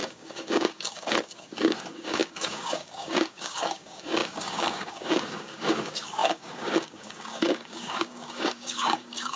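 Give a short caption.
Shaved and crushed ice being bitten and chewed close to the microphone.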